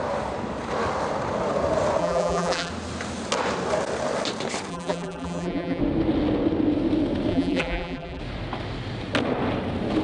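Skateboard wheels rolling over concrete pavement, broken by several sharp clacks of the board striking the ground. The loudest clack comes about nine seconds in.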